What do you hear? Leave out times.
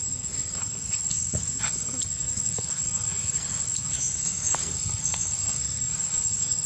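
Steady high-pitched drone of insects trilling, with scattered faint clicks. A few short, faint pitched calls stand out.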